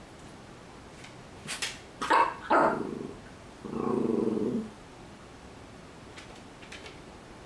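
Norfolk terrier giving a quick run of three or four sharp barks about one and a half seconds in, then a growl of about a second, directed at the kibble in her bowl.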